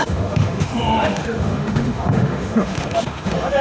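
A futsal ball being kicked on an artificial-turf court: two sharp thuds, about half a second in and again just past two seconds, with players calling out faintly.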